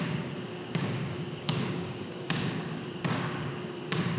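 A basketball being dribbled slowly and evenly on a hardwood gym floor, about six bounces a little under a second apart, each one echoing in the large hall.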